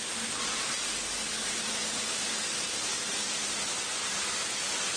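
Steady loud hiss like static, with a faint steady hum underneath.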